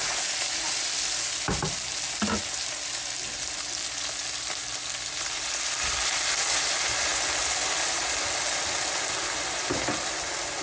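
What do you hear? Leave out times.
Goat mutton sizzling in a frying pan while it is stirred with a wooden spatula, with scattered sharp knocks of the spatula against the pan.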